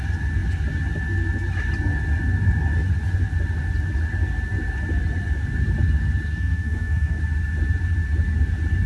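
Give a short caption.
Steady low rumble of a passenger train running along the track, heard inside the carriage, with a thin steady high whine over it and a few brief louder swells.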